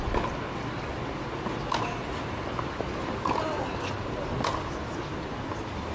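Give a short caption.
Tennis rally.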